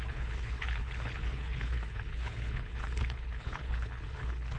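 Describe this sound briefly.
Wind buffeting the microphone: a steady low rumble, with scattered light ticks over it.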